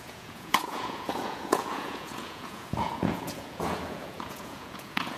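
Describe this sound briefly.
Tennis balls being struck by rackets and bouncing on an indoor hard court.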